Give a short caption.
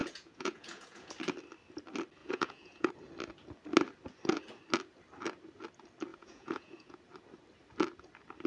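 A person chewing natural chalk.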